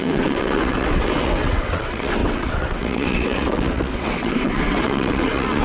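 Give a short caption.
Mountain bike ridden down a dirt forest singletrack: wind noise on the handlebar camera's microphone over the tyres rolling on dirt, with frequent short clicks and rattles from the bike.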